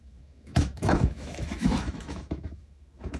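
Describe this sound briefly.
Cardboard box being opened by hand: rustling and scraping of cardboard with irregular thunks and sharp knocks.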